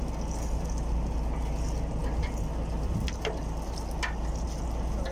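Fishing boat's engine running with a steady low drone, with a few short knocks and clicks about halfway through as the gillnet and catch come aboard.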